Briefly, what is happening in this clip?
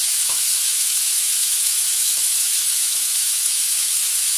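Diced carrots, leeks and other root vegetables sizzling in hot fat in a heavy roasting pan. It is a steady frying hiss, broken by irregular sharp pops and crackles.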